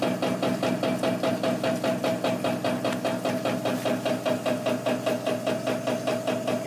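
Wave table running: its shaking deck knocks in an even rhythm of about four strokes a second over a steady motor hum.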